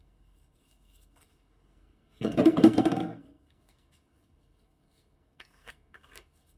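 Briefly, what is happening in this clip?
Dry cake-mix crumb topping rustling and scattering as it is tipped from a plastic bowl and spread by a plastic-gloved hand over a foil pan.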